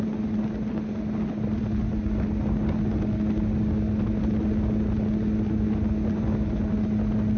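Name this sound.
truck engine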